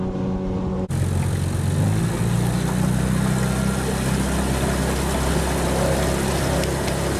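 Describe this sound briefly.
Small fishing boat's motor running steadily under way.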